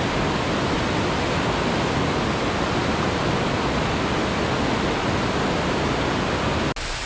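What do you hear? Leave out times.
Waterfall rushing in a steady, even roar.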